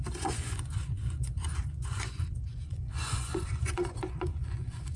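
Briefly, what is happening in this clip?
Dry kindling sticks being split apart by hand and with a knife: scattered light wooden cracks and scrapes.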